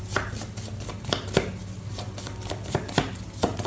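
A deck of angel oracle cards being shuffled by hand, with about six sharp, irregular card snaps and taps, over a low steady hum.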